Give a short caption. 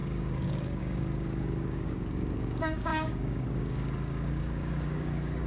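Polaris RZR Turbo side-by-side heard from the cab.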